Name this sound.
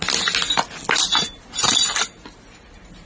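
plastic bag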